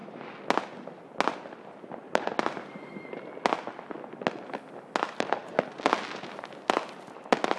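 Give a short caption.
New Year's fireworks bursting in a steady barrage of many bangs, some loud and close, others fainter, over continuous crackling.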